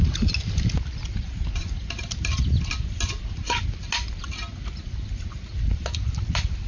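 Chopsticks clicking and clinking against rice bowls as several people eat, in scattered light taps over a low rumble.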